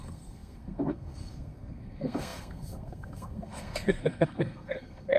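Steady wind and water noise around a fishing kayak, with a knock about a second in, then a quick run of sharp knocks and clatters near the end as the fishing rod and reel are handled right beside the microphone.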